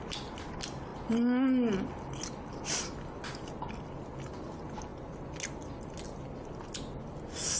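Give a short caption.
Close-up chewing and biting of braised pig's trotters (jokbal) eaten off the bone.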